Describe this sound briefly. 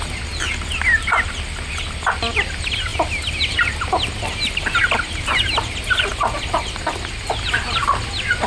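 Domestic chickens clucking and cheeping, a steady stream of many short quick calls, over a low steady rumble.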